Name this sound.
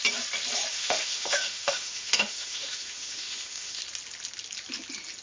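frying food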